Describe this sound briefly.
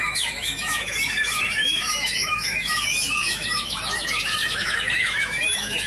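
White-rumped shamas (murai batu) singing over one another: a dense, unbroken chorus of loud whistles, trills and rapid chattering notes, with no pause.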